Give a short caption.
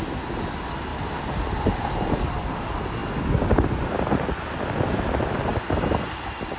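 Hong Kong double-decker tram running along its rails: a steady rumble with frequent knocks and rattles from the car, and wind buffeting the microphone.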